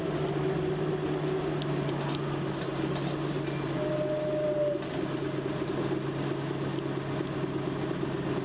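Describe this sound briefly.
Bus diesel engine under way, heard from inside the passenger saloon over road and body noise.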